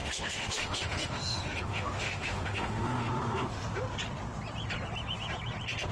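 A flock of Canada geese and gulls calling: a run of goose honks about three seconds in, and short high gull calls near the end, amid other sharp bird cries.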